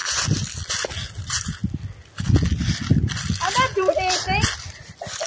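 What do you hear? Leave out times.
Handheld phone recording outdoors: irregular low rumbling bumps from wind and handling on the microphone, scattered crackles of steps through dry leaves, and faint, indistinct voices.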